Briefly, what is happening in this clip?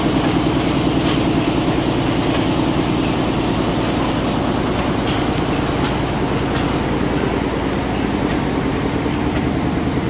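Several vintage stationary engines running together in a machinery shed: a steady mechanical hum with scattered clicks and knocks, getting gradually quieter.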